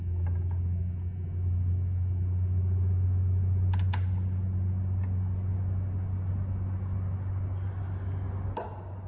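Steady low hum in the background, with a few light metal clicks and taps as small AN bolts and washers are fitted into a landing-gear bracket. The clicks come two together a little before halfway, then singly toward the end.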